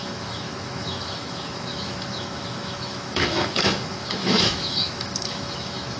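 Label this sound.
camera handling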